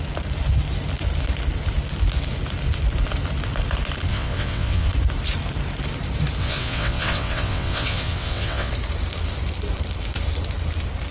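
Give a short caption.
Miso-marinated redfish fillet sizzling quietly on a wire grill over charcoal in a shichirin, with scattered crackles and pops from the fish and the coals over a low steady rumble.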